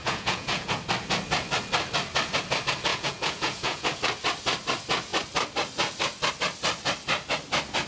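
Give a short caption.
NSW steam locomotive 3801, a C38 class Pacific, working tender first up a grade with slippery rail.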